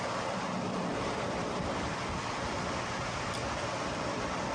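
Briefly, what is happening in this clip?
Steady rushing hum of an electric fan running.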